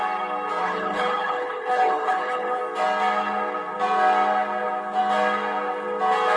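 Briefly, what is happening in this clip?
Several church bells ringing together in a full peal, their swinging strikes overlapping continuously.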